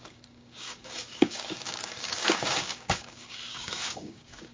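Sheets of scrapbook paper being leafed through and laid on a table: paper rustling, with a few sharper flaps as sheets turn over.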